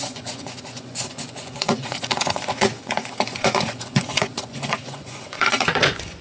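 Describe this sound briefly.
Slime and clay being squeezed, pressed and poked by hand, giving runs of crackly, crinkly clicks and pops.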